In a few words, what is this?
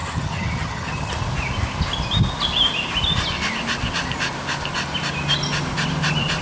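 dog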